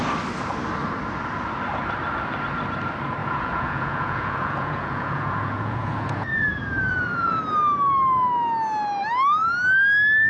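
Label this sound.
siren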